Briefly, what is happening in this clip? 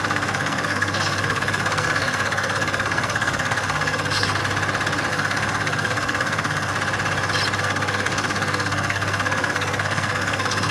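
A steady mechanical running noise, even and unchanging throughout.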